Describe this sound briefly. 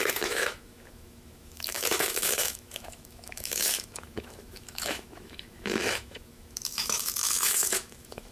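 Raw bell pepper being bitten and chewed close to the microphone.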